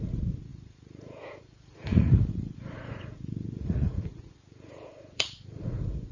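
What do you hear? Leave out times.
A seal-point cat purring right against the microphone, a steady low rumble that swells and fades with each breath.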